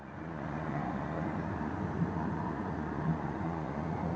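Single-engine light aircraft's Rotax engine droning steadily in cruise, heard from inside the cockpit with a rush of wind noise; it grows louder over the first second, then holds even.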